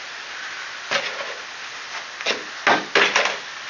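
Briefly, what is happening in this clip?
Foam and plastic packing being pulled off and handled.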